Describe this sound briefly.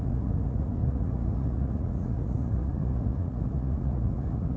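Steady low rumble of running machinery, with a few faint clicks of metal pump parts being handled.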